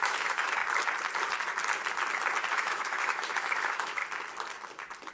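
Audience applauding, dense clapping that fades away near the end.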